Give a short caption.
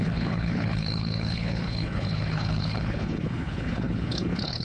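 Diesel engines of a six-wheel dump truck and a farm tractor running.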